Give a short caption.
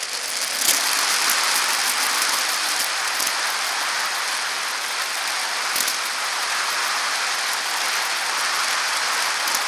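Steady hiss of a bicycle rolling along a paved path, heard through a camera mounted on the bike: tyre and wind noise, with scattered small clicks and rattles from the bike.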